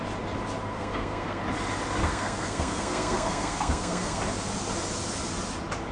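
Steady hum inside an SKM electric commuter train carriage, with a loud hiss of compressed air starting about two seconds in and lasting about four seconds, then a few light clicks.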